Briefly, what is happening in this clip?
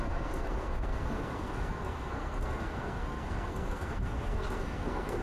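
JR East 415-series electric train heard from inside its front car while running along the line: a steady low rumble of wheels and running gear with a few steady tones from the motors.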